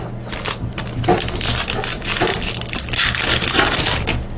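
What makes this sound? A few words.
card pack wrapper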